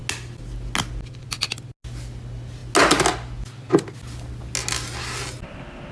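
Light plastic clicks and taps from a thin card-sized folding phone stand being handled and a phone set on it. The loudest cluster of clicks comes about two and a half seconds in, with another sharp click a second later.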